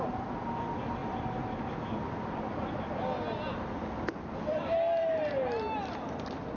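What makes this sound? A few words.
siren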